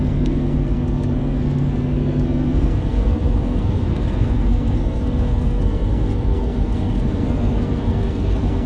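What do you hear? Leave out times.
Steady road noise inside a moving car in heavy rain: tyres on wet pavement over a low, even rumble.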